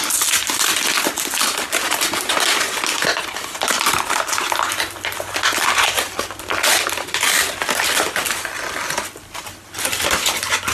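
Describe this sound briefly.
Gift wrapping paper crinkling and tearing as a small present is unwrapped by hand, in dense, irregular crackles.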